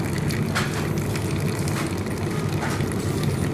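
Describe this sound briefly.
Costa self-service coffee machine running while it dispenses coffee into a paper cup: a steady hum with a few faint clicks.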